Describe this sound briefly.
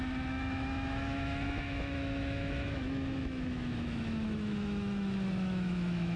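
2017 BMW S1000RR inline-four engine through an Akrapovic exhaust at high revs, its pitch sweeping up under acceleration and sagging as the bike slows for corners.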